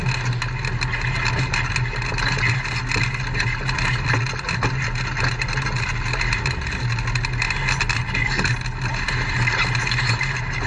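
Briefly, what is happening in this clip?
Engine of an off-road vehicle running steadily at low speed while crawling over a rocky dirt trail, with many small knocks and rattles from the ride over rocks.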